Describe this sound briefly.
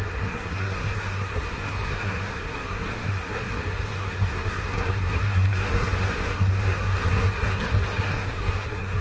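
Yamaha FZ6R's 600 cc inline-four engine running steadily while the motorcycle cruises, mixed with road and rushing-air noise.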